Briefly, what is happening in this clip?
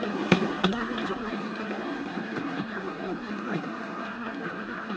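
Vitamix A3500 blender motor starting up abruptly and running steadily at speed, chopping cauliflower, red cabbage and carrots in the container, with a few sharp knocks of the tamper among the vegetables.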